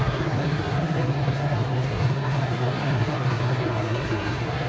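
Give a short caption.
Loaded coal train's hopper cars rolling past at steady speed: a continuous low rumble of steel wheels on rail with a fine rattle and faint steady tones above it.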